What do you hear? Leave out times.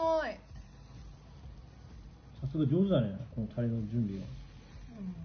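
Batter sizzling with a steady hiss as it is ladled into the hollows of a hot takoyaki plate, under spells of two people talking.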